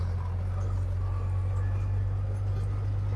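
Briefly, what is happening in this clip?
Steady low rumble of a vehicle driving, engine and road noise.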